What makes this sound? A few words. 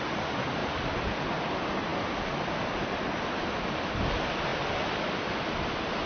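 river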